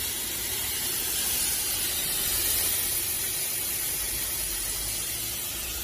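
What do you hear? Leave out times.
Electric heated disinfection fog machine spraying out fog with a steady hiss.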